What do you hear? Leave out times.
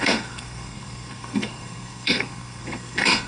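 Steel open-end wrench clicking against the 4140 steel bayonet spikes as each spike is snugged down on its threads in turn: about a dozen irregular sharp metal clicks, a few with a brief ring.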